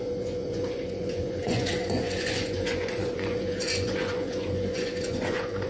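Soaked moong dal being scooped by hand from a steel bowl into a steel mixer-grinder jar: faint light clatter and scraping of wet lentils and the bowl rim against steel, with two sharper knocks a little over a second in. A steady faint hum runs underneath.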